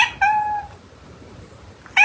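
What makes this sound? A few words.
cat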